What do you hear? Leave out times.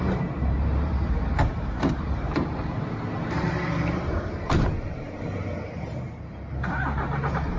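Semi-truck's diesel engine running, with several sharp knocks and clicks over it.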